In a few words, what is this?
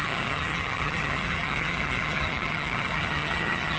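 truck engine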